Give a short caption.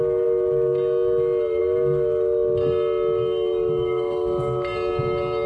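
A steam locomotive sounds a long, steady chord of several tones that holds throughout.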